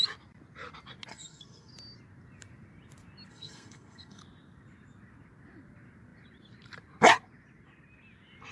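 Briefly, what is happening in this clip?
Yellow Labrador retriever barking at a rabbit burrow.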